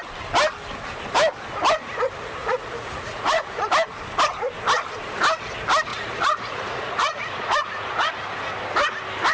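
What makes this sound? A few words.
dog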